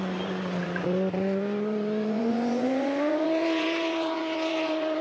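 Race car engine running hard on a hill climb. The steady note breaks off sharply about a second in, then rises in pitch over the next couple of seconds and holds high as the car accelerates out of the bend.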